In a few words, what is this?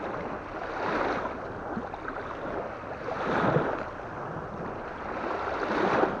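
waves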